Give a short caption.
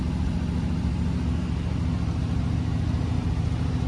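1932 Ford roadster's flathead V8 running at a steady cruise, with road and wind noise, heard from the driver's seat.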